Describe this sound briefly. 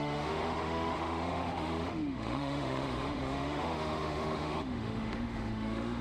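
Quad (ATV) engine heard from on board while riding. The engine note climbs and falls as the throttle is opened and shut, dropping sharply and winding back up several times.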